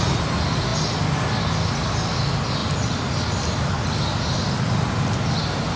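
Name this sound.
ambient noise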